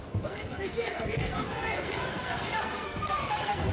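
Boxing-arena sound during a live bout: ringside voices shouting over dull thuds from the ring, with a sharp click about three seconds in, in the last seconds of a round.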